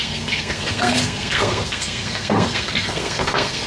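Kitchen handling sounds: several knocks and clinks, the loudest about two and a half seconds in, over a faint steady hiss.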